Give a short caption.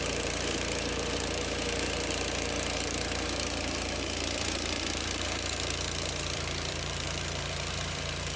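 Vermeer stump grinder's engine running steadily.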